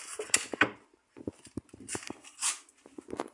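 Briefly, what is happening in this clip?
Handling noise: the phone's microphone rubbing against a cotton T-shirt, an irregular run of rustles and short light knocks.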